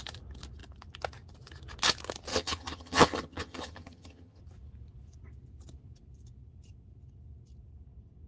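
Wrapper of an Upper Deck hockey card pack torn open and crinkled in two bouts, the louder one from about two and a half to nearly four and a half seconds in. After it come faint clicks as the stack of sticky cards is slid apart.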